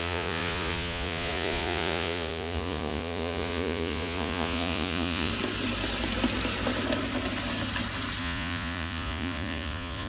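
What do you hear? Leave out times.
N gauge model train running along the track.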